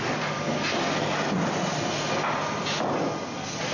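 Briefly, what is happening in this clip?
Industrial 180-degree panel turning unit with roller conveyors running: a steady motor hum under irregular clanks and knocks from the machine.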